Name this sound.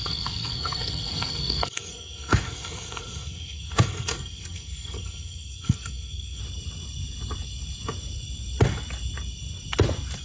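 campfire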